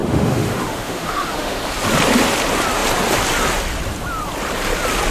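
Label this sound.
ocean waves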